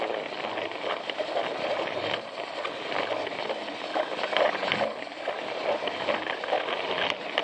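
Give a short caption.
Plarail battery-powered toy train running along plastic track: the small electric motor and gearbox whir steadily while the wheels rattle on the plastic rails, with frequent small clicks.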